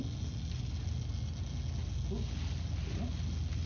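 Steady low rumble with a faint hiss over it: the simulated MIG-welding sizzle from a Lincoln Electric welding simulator's speakers as the torch is held to the practice plate.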